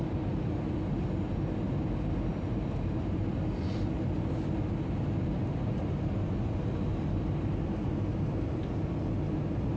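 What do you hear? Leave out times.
Steady, loud low cabin noise inside an Airbus A320 airliner: engine noise and rushing airflow heard from a window seat during the descent on final approach.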